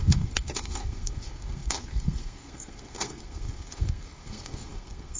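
Sticks of firewood being pushed into the side feed opening of a homemade steel rocket stove: irregular knocks and scrapes of wood against the metal.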